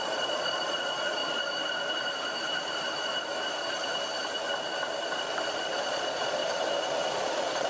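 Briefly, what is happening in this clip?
Vintage Karger bench lathe facing a rusty cast iron brake disc with a carbide insert, the dust collector running alongside.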